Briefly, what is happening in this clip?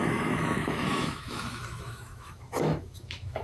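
Scissors snipping through a sheet of vinyl upholstery material in short, irregular cuts, with the vinyl rustling and sliding on the table as it is handled. A single sharp tap.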